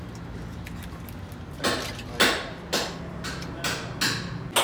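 A series of sharp knocks, about half a second apart, starting about two seconds in, over a steady low rumble that cuts off just before the end.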